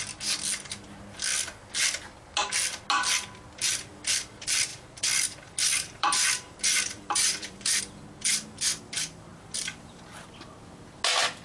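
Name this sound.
ratchet wrench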